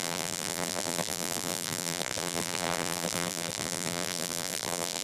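Fire crackling over a steady hiss, with sharp pops scattered through it; the loudest pop comes a little before the middle.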